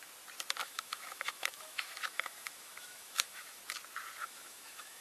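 A kitten playing with a thin twig on bare dirt ground: irregular light clicks and scratches of the twig and the kitten's paws on the ground, and of the kitten biting at the twig. The loudest click comes about three and a half seconds in.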